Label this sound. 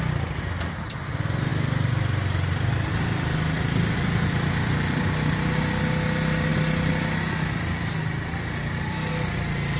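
engine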